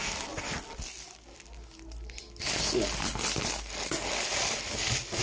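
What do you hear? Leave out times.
Plastic bubble wrap crinkling and rustling as it is handled and unwrapped by hand.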